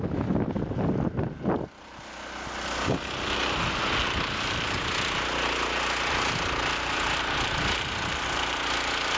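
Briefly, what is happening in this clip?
The Lifan 18.5 hp petrol engine of a homemade karakat running under load as it pushes through deep snow.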